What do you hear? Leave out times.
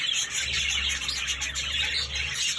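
Young green-cheeked conures calling in a raspy, unbroken chatter.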